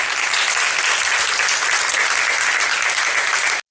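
Audience applauding: steady, dense clapping that cuts off suddenly near the end.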